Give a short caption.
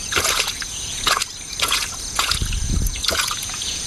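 Water sloshing and splashing in a plastic tub as a freshly caught sebarau (hampala barb) is put into it, with irregular knocks of the tub and fish being handled.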